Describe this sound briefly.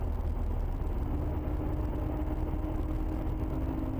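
Steady low road and engine rumble inside a car cruising at highway speed.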